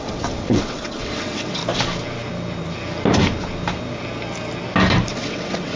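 Dishes clattering on a tabletop: a bowl knocking against a metal baking sheet as it is moved and set down on it. There are four sharp knocks, the loudest about three and five seconds in.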